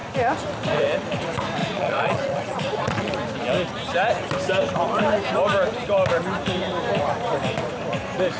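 A volleyball being played in a sand volleyball rally: sharp slaps of forearms and hands on the ball, roughly a second apart, over the voices of players and onlookers. The sound fades in just after the start.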